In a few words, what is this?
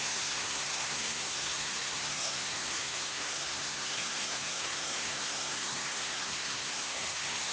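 waterfall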